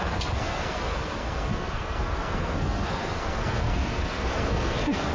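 Waves breaking and washing against a rocky shoreline in a steady rush, with wind noise on the microphone.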